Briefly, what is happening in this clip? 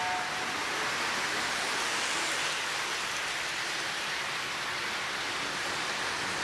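O-scale three-rail Lionel model freight train rolling past, its wheels on the track making a steady rushing rattle.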